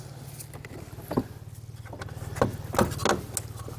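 Plastic intake duct and trim clips being pushed and fitted into place by hand: a few sharp plastic clicks and knocks, most of them bunched about three seconds in, over a faint steady low hum.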